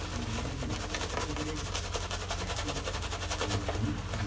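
Silvertip badger shaving brush swirling shaving soap lather on a stubbled face: soft wet squishing with a steady patter of tiny crackles as the lather builds.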